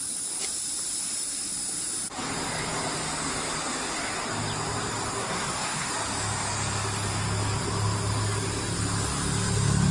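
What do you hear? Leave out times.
Insects buzzing in a high-pitched chorus that swells and fades several times, with a few bird chirps.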